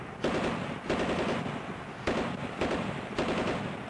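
A series of loud, dull knocks and buffets on a phone's microphone, one every half second to a second at an uneven walking pace, with a noisy street background between them. This is handling noise from a phone carried by someone walking.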